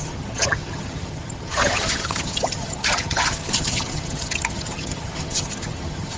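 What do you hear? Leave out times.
Hand landing net splashing and sloshing through shallow pond water.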